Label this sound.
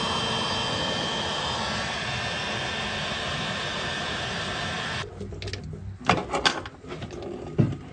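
heat gun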